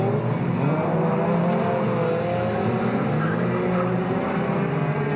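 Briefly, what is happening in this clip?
Several 1600cc autocross cars racing on a dirt track, several engines revving up and down at once, their notes constantly rising and falling and overlapping as the cars go through the bend and past.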